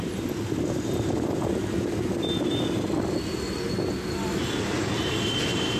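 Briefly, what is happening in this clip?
Inside a city bus moving through traffic: a steady engine and road rumble.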